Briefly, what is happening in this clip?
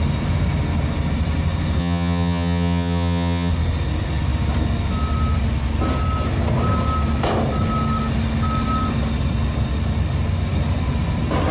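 Heavy diesel machinery running steadily, dump trucks and a bulldozer.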